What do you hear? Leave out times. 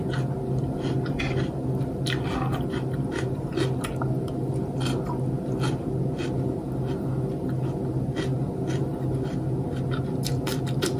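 Close-miked mukbang eating sounds: a person chewing and biting food, with frequent short wet clicks and smacks from the mouth. A steady low hum runs underneath.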